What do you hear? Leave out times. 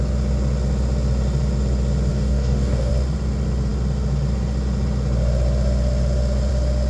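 Kubota SVL90-2 tracked skid steer's four-cylinder turbo diesel running steadily as the loader works its arms and moves.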